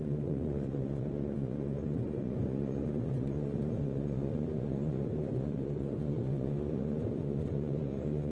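Cabin noise of an Embraer E170 climbing after takeoff: a steady, loud low rumble from its GE CF34 turbofan engines and the airflow over the fuselage.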